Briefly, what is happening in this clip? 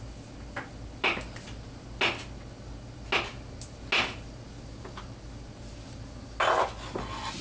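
Chef's knife slicing a banana on a plastic cutting board.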